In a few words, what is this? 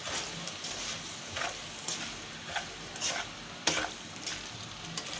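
stirring spatula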